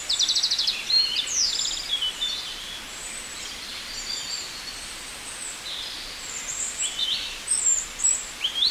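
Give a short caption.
Songbirds singing: many short chirps, whistles and quick trills overlapping over a faint steady hiss, louder in a few clusters.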